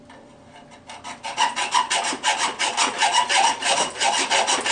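Hacksaw cutting through copper pipe: quiet for about a second, then quick, even back-and-forth rasping strokes, roughly four a second.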